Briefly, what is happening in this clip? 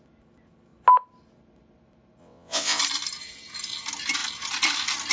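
Railway ticket vending machine (Sinfonia Technology, formerly Shinko Electric).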